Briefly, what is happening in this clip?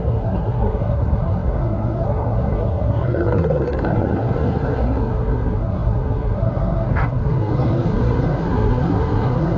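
Yamaha Sniper 150 motorcycle riding along a road, heard from a mount on the bike: a steady engine and wind rumble over the microphone, with a horn tooting at times among the other riders.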